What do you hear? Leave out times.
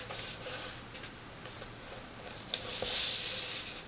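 Origami paper being folded by hand on a table: irregular rustling and sliding of the sheet.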